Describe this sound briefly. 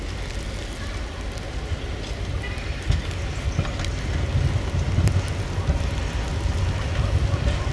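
Tram approaching on a snow-covered track: a low rumble with a hiss and scattered clicks grows steadily louder.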